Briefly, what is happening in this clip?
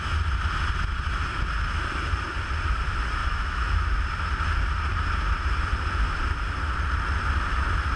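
Steady rush of wind and low road rumble on the microphone of a camera riding on a moving motorcycle at road speed.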